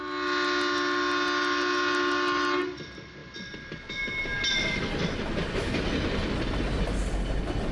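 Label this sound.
train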